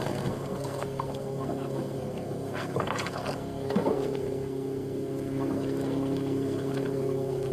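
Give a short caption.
Small outboard motor pushing a canoe, running at a steady speed with an even drone.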